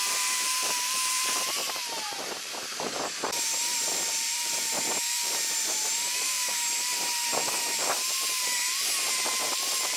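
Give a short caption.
A bandsaw running and cutting through a section of solid wood log.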